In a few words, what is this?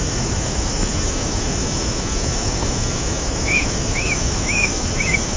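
bird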